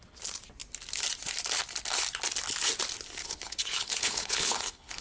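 Foil wrapper of a football trading-card pack crinkling and tearing as it is ripped open and pulled apart by hand, a dense run of crackles that dies away near the end.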